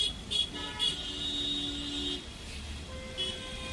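Vehicle horns honking in stopped, congested traffic: four quick short toots, then a horn held for about a second, and another longer horn near the end, over the low rumble of idling engines.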